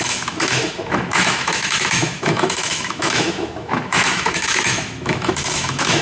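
Antique Burroughs adding machine mechanism worked by hand, its sliders, racks and levers clattering in a series of bursts of rapid metallic clicking, roughly one burst a second.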